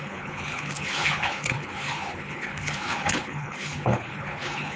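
Kitchen scissors snipping through green chilies, a few short crisp cuts spread out with pauses between them, over a faint steady low hum.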